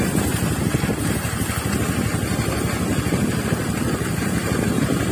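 Small scooter engine running under way, with wind rumbling steadily on the microphone.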